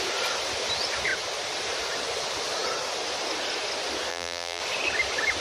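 Steady rustle of wind through the trees, with a few faint, short bird chirps and a quick run of them near the end.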